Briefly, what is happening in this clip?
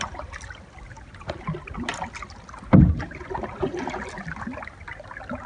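Kayak paddle strokes: the blades dip, splash and drip in the water over and over. A few sharp knocks cut through.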